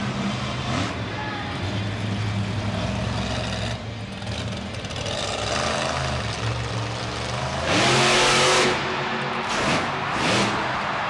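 Xtermigator monster truck's V8 engine running and revving as the truck drives over the dirt. About seven and a half seconds in it goes to a loud full-throttle rev with the pitch rising, the launch into a backflip, followed by a couple of shorter revs.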